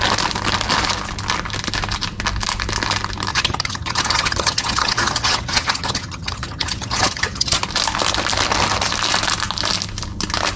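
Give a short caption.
Thin plastic wrapping and a zip-lock bag crinkling as a packet of biscuits is unwrapped and the biscuits are handled into the bag. It comes in uneven bursts of crackling, with a few short lulls.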